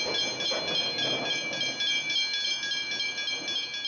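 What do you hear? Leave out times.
Level crossing warning bells ringing steadily while a Metro suburban electric train passes through the crossing.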